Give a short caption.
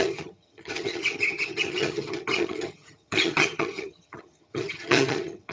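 A spoon beating thick, set pumpkin sweet in a pot in irregular strokes, scraping and squeaking over the pot's ridged bottom. The cook says the ridges there make this noise.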